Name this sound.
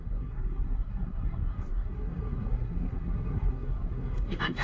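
car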